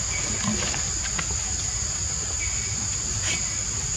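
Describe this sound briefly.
Insects shrilling steadily on one high pitch.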